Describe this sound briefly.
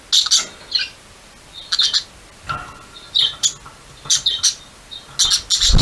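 Pet budgerigars chirping and chattering in short bursts, the happy, contented sound of budgies in company.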